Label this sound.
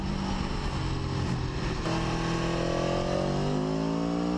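motorcycle engine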